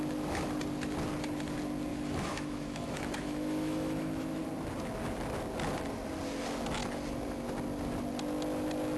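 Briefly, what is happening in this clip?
Outboard motor of a 17-foot center-console boat running at speed through rough chop, its pitch drifting slightly down and up as the hull rides the waves. Spray and wave slaps hit the boat several times over a steady rush of water and wind.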